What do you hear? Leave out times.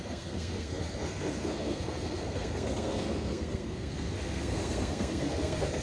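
Mixed freight train rolling past, its wheels clattering over the rail joints with a steady low rumble.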